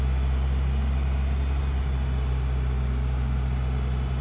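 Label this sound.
diesel engine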